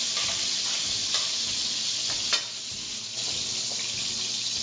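Shrimp frying in hot oil in an aluminium wok as they are turned with metal tongs: a steady sizzle, with a couple of sharp metal clicks, the loudest about two and a half seconds in.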